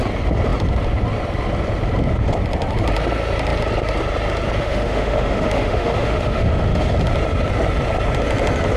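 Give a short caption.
Single-cylinder dual-sport motorcycle engine running as the bike rides over a rough, rocky dirt track, with wind on the helmet camera's microphone.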